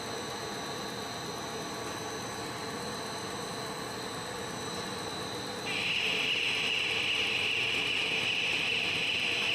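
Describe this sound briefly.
FTPEG-1000 compound bubble film machine running steadily: a machinery hum with several steady whining tones.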